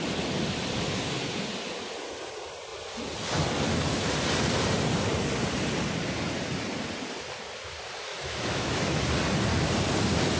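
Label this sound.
sea waves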